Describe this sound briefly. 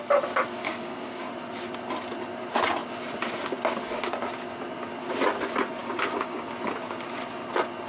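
Handling and unpacking a plastic cosmetic organizer from its cardboard box.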